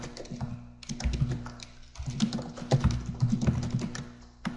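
Typing on a computer keyboard: runs of quick key clicks broken by short pauses about one and two seconds in.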